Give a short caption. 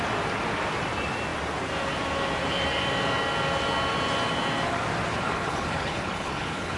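City street traffic below a balcony: a steady low rumble.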